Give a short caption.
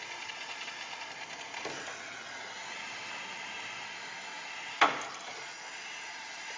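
Handheld mini torch flame hissing steadily on a wire splice during a wiring repair.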